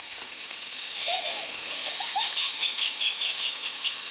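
Battery-powered rolling light-up ball toy running, its small motor whirring with a quick clicking rattle as puppies push against it, with a couple of short high squeaks.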